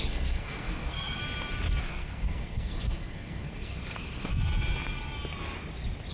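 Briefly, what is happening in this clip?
Sheep bleating.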